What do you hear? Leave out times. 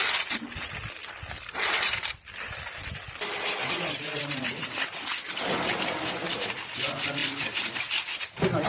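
Bursts of rustling and scraping as terrazzo chips are scattered and spread by hand over the wet floor, with faint voices.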